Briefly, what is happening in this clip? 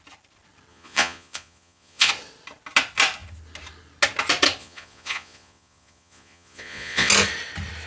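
Small screwdriver driving screws back into a plastic battery-charger case: scattered light clicks and ticks.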